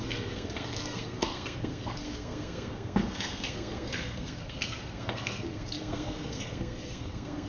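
Two people eating rice and curry by hand from steel plates: wet mouth and finger sounds, lip smacks and chewing, with many small clicks and a couple of light knocks.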